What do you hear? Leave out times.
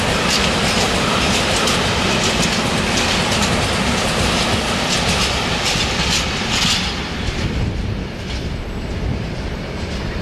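Freight trains passing close by, their wheels clattering over the rail joints as covered hopper wagons roll past.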